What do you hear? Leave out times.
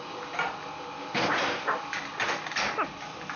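Steel barge capping flashing handled and set down over Klip Lok roof sheeting.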